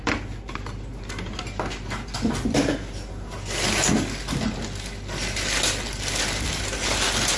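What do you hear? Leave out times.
Irregular clicks, knocks and rustling of computer hardware being handled on a motherboard, as a CPU heatsink is set in place, over a steady low hum.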